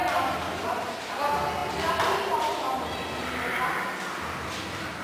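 Indistinct voices talking in a large echoing hall, with a few light knocks or footfalls on the foam mats.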